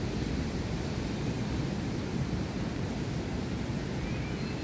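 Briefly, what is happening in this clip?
Steady rushing of ocean surf mixed with wind buffeting the microphone.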